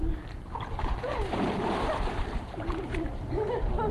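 A child jumping into a swimming pool: a big splash about a second in, then voices as the water settles.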